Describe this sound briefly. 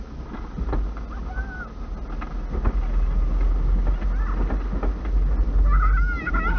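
Wind buffeting the microphone and a gravity luge cart rolling fast over the asphalt track, with scattered knocks and rattles from the cart.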